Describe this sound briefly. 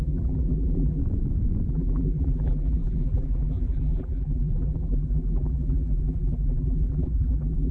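Wind buffeting an action camera's microphone in paragliding flight: a loud, steady low rumble of airflow.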